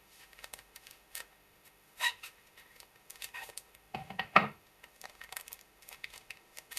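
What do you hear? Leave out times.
Small plastic bag crinkling and rustling as it is handled, opened and shaken to empty purple cubes out of it.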